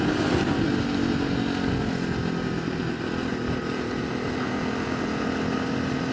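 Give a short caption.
A vehicle engine running on the move.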